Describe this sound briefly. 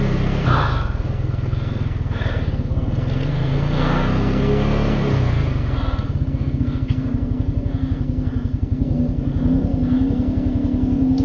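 Can-Am Outlander 700 ATV engine running under way, its pitch rising and falling as the throttle is worked.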